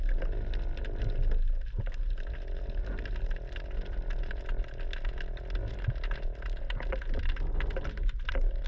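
Underwater crackling: a dense, irregular patter of sharp clicks over a steady low rumble, as picked up by a camera beneath the sea surface.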